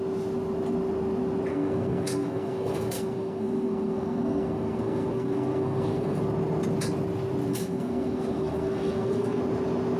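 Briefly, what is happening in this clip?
City bus engine and drivetrain heard from inside the cabin as the bus moves off from slow traffic and drives on, the engine note rising and falling, with a steady whine throughout and a few sharp rattling clicks.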